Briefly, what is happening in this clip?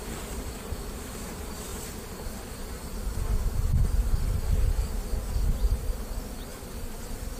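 Honeybees buzzing in a steady, calm hum around an opened hive as a frame covered in bees is held up and turned.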